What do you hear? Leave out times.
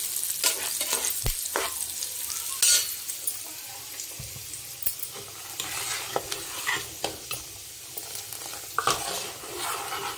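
Pistachios frying in ghee in a pan, stirred with a spoon that clicks and scrapes against the pan again and again over a light sizzle.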